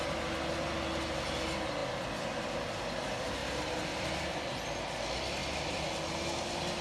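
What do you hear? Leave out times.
Wheel loader's diesel engine running as the machine drives and manoeuvres, its pitch and level rising and falling several times, over a steady machinery hum.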